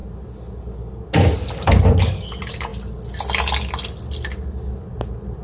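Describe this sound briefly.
Wet squelching, splashing and dripping as a hand squeezes and kneads peeled cashew apples in water in a metal pot, washing them and pressing out their acidity.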